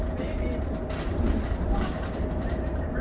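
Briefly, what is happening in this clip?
Cabin sound of a 2006 New Flyer D40LF diesel transit bus on the move: a heavy low engine and road rumble with interior rattles, and a thin steady whine that sinks slightly in pitch.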